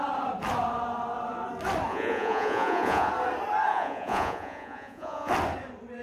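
A crowd of men chanting a noha together, with a loud collective matam chest-beat, open hands slapping chests in unison, about every 1.2 seconds: Shia Muharram mourning.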